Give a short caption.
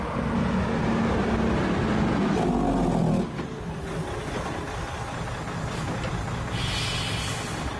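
Heavily loaded semi truck's diesel engine working hard.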